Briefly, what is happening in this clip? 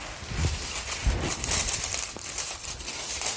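Protective plastic film on a diamond painting canvas being peeled back and handled, crinkling with irregular small crackles.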